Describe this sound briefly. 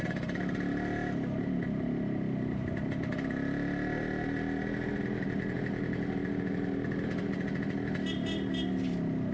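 Yamaha RXZ 5-speed's two-stroke single-cylinder engine heard close at the silencer while riding, its exhaust note rising and falling again and again as the throttle opens and closes.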